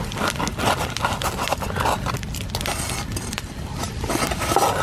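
Knife cutting and scraping through the crisp crust of a brioche baked in a camp pot, with scattered sharp crackles over a low steady rumble.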